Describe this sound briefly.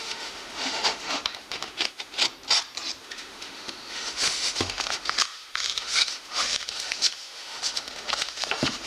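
A cardboard box slid open and plastic wrapping and a paper instruction leaflet handled by hand, making irregular crinkling and rustling with scattered taps and scrapes.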